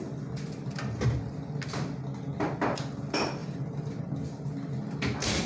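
Chunks of raw meat being placed by hand into a large metal cooking pot, giving about six separate knocks and clunks against the pot, the loudest about five seconds in.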